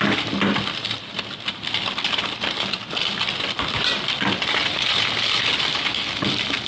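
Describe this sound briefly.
Tofu blocks frying in hot oil in a frying pan: a steady sizzle with scattered crackling pops.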